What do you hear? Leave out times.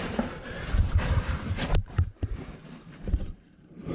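Rustling and scraping as a caver shifts his body over loose rock rubble on a cave floor, with a few sharp clicks of stones knocking together.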